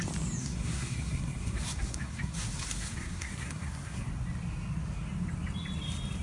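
Woodland birds calling with short whistled notes and glides over a steady low rumble, with scattered light clicks throughout.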